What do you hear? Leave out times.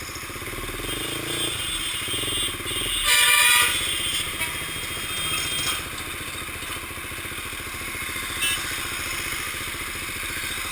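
KTM 390 Duke's single-cylinder engine running at low speed in traffic.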